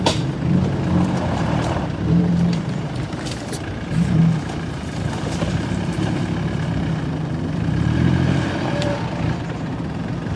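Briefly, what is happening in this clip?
Off-road SUV engines at work: a Mitsubishi Pajero's engine running at low revs as it crawls down a dirt slope, with a few sharp knocks from the vehicle.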